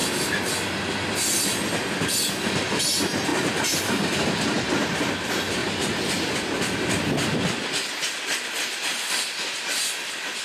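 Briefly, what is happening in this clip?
Freight train hopper cars rolling past, steel wheels clicking over rail joints above a steady rumble.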